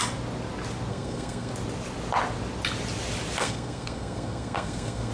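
Eating sounds close to the microphone: scattered wet clicks and smacks of chewing and of handling sauce-covered boiled seafood, the loudest about two seconds in, over a faint steady low hum.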